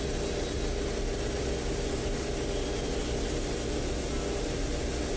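Steady machine hum with a constant hiss and low rumble running evenly throughout, with no clear bird calls standing out.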